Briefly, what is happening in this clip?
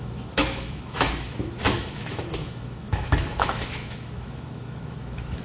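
Cooked lobster shell being cracked and pulled apart by hand.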